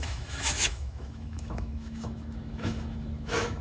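Handling noise of a metal jet pump housing being moved and set up under a shop press: rubbing and scraping, with a louder scrape about half a second in and a knock near the end. A faint low hum runs under the second half.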